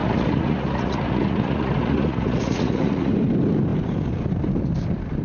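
Wind rumbling on the microphone aboard a fishing boat at sea, a rough low noise with a few faint ticks; it eases a little near the end.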